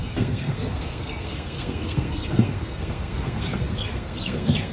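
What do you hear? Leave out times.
A bird calling in a run of short, repeated, down-slurred calls.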